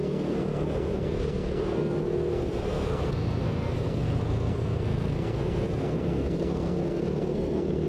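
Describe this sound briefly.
Yamaha NMAX 155 scooter's single-cylinder engine running steadily at cruising speed through its stock exhaust, its note wavering slightly up and down with the throttle.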